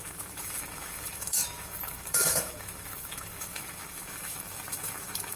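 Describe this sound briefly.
Pot of laksa curry broth boiling, a faint steady bubbling, broken by about six sharp clicks spread through it.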